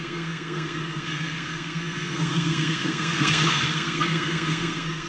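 Ice hockey play close to the net: skates scraping and sticks clattering on the ice, over a steady low hum. A sharp crack comes just before three and a half seconds in, with a fainter one soon after.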